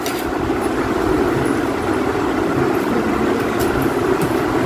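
Steady mechanical whooshing hum, with a few faint clicks of forks on metal plates.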